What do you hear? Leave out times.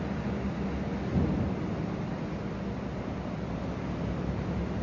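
Steady low drone of bus diesel engines running on a ferry's enclosed steel car deck.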